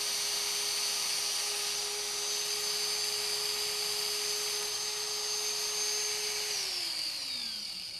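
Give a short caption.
Battery-powered American Power Tool Wedge SX1 tube swaging tool, running in tube-cutter mode at full torque, turning the tubing continuously against the cutter.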